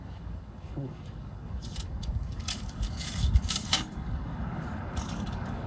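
Engine-oil dipstick being slid back into its tube in a Honda CR-V engine bay: a run of light metallic clicks and rattles between about one and a half and three and a half seconds in, over a low rumble of wind on the microphone.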